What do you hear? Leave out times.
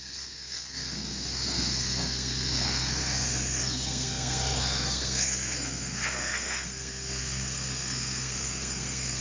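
Tata Hitachi drill rig running with a steady engine drone while compressed air blows out of it in a loud, steady hiss.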